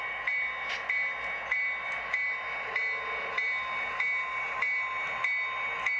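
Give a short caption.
Model railroad diesel locomotive sound running.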